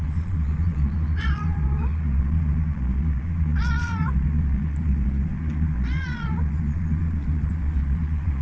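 Bengal cat meowing three times, each call short and wavering in pitch, about two seconds apart, over a steady low rumble.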